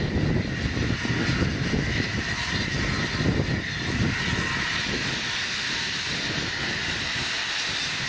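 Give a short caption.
Steam locomotive 60163 Tornado, an LNER Peppercorn A1 Pacific, standing in steam with a loud steady hiss of escaping steam over a low rumble.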